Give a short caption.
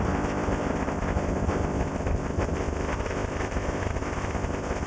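Loud, steady wind rush on the microphone of a camera mounted on a moving motorcycle, the rushing noise of riding at road speed with no breaks or separate events.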